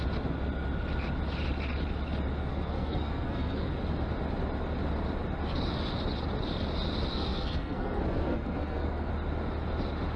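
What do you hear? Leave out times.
New Honda Grom's single-cylinder engine running steadily under way, with wind buffeting the microphone.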